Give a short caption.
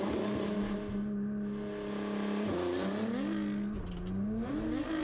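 Nissan R35 GT-R's twin-turbo V6 heard from inside the cabin on a full drag-strip pass.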